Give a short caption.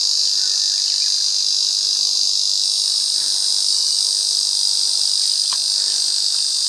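Ezo cicadas (Lyristes japonicus) singing a continuous, steady buzzing drone.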